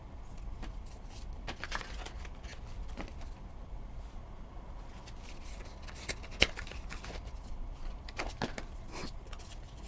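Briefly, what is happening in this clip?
Small photocards being flipped through and handled, with soft scattered clicks and paper rustles of cards sliding over one another and light cardboard boxes being touched.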